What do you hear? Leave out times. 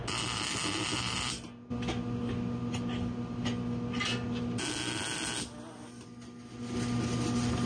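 MIG welder laying short tack welds on a steel fender bracket.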